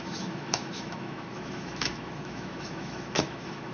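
Tarot cards being slid off the deck and laid down one at a time: a few short card snaps, a second or so apart, over a faint steady hiss.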